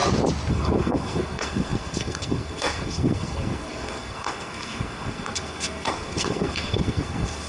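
Tennis balls struck by rackets and bouncing on a hard court during a ball-feeding drill: sharp pops at irregular intervals, the loudest just after the start and about three seconds in, with fainter ones between.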